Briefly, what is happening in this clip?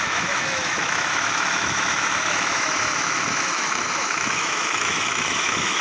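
A tractor's diesel engine runs steadily throughout.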